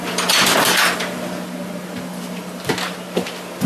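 Front door being unlocked and opened: a cluster of clicks and rattles from the lock and latch about half a second in, then a few lighter knocks as the door swings open, over a faint steady hum.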